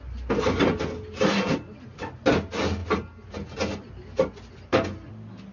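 Bent sheet-steel sections sliding and scraping on a steel workbench as they are pushed into line: a string of short rasping scrapes and clanks, ending in two sharper knocks about four and a half and five seconds in.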